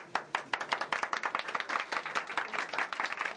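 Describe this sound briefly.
A small group of people applauding, with many overlapping hand claps.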